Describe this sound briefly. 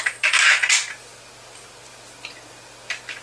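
Hard 3D-printed plastic parts clicking and clattering as they are handled and fitted together, with small pins pressed in to secure them. The clicks come in irregular bursts of a few quick taps at a time.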